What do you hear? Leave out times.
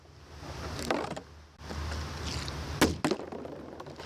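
Partly filled plastic water bottle being flipped and landing on asphalt.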